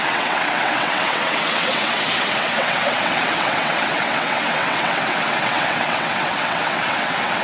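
Park fountain's many water jets splashing back into the basin, a steady rushing sound.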